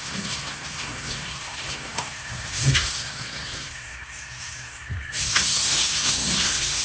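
Water running from a newly installed Kohler kitchen faucet into a stainless steel sink. About five seconds in, the flow gets suddenly louder and hissier.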